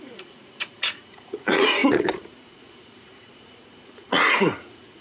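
A couple of light, sharp clicks as a small diecast metal car body is set into a drill-press vise. A man then coughs twice, about one and a half seconds in and again near the end.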